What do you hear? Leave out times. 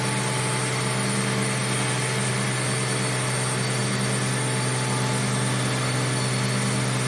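Steady mechanical drone of V-process (vacuum) molding line machinery.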